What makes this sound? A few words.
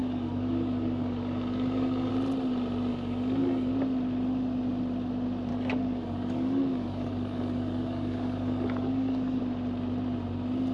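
excavator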